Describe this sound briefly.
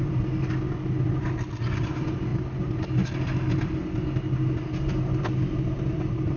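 A steady low motor hum, engine-like, runs under light clicks, rattles and rustles of wires and metal as a fluorescent light fixture is rewired and its tubes fitted by hand.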